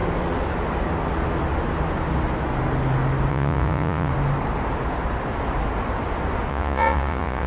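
Road traffic on a city street: a steady rush of passing vehicles, with a low drone for a couple of seconds around the middle and one brief high beep near the end.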